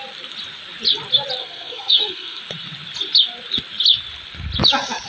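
Bird calls: about nine short, sharp chirps, each sweeping downward, repeated irregularly over a steady hiss. A single sharp knock sounds just before the end.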